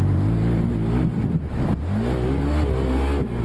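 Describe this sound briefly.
Hero Xpulse 200's single-cylinder engine revving up and down again and again, over the wash of water around the bike, as it is ridden through a shallow rocky river.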